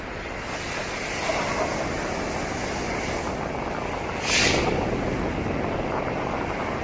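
Storm surf on a beach: heavy waves breaking and foam washing up the shore in strong wind, a steady rushing noise that swells after the first second, with a short, louder burst about halfway through.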